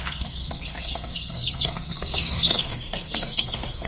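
Many chicks peeping in the background: quick, high calls that slide downward, overlapping and repeating several times a second.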